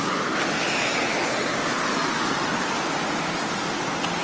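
Steady street traffic noise, a continuous hiss of tyres on a wet road, swelling slightly as a car passes about a second in.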